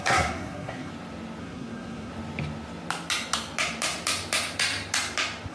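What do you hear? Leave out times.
Plastic and metal handling noises as the plastic handle and switch housing is fitted onto an old metal cut-off saw's motor: scattered clicks and knocks.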